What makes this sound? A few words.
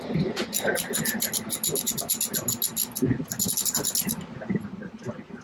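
ratchet wrench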